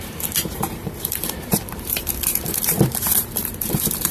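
Plastic shrink-wrap being picked at and peeled off a cardboard card-game deck box by hand, with irregular crinkles and crackles and one louder crackle about three seconds in.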